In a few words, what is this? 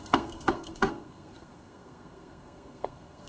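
metal clicks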